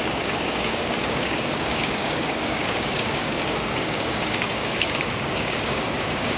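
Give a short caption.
Heavy rain falling steadily on a wet concrete yard and its puddles, a dense, even hiss of drops.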